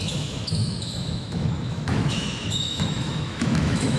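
Basketball play on an indoor court: sneakers squeaking sharply on the floor several times over the thuds of the ball bouncing and players running.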